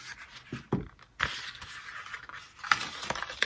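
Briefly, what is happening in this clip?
Paper wrapping and a cardboard box being handled: rustling and crinkling with several sharper crackles.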